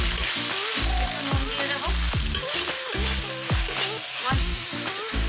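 Chopped tomatoes and spice paste sizzling in hot mustard oil in a kadai, with a spatula stirring and scraping against the pan in quick repeated strokes. Low, shifting tones run underneath throughout.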